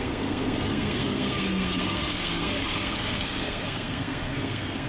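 Rubber-tyred MPL75 metro train rolling into the station, a steady rushing noise that swells about halfway through and then eases off.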